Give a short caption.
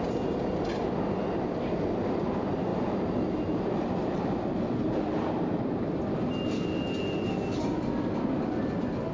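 Subway train noise in a station: a train running with scattered clacks and brief high wheel squeals.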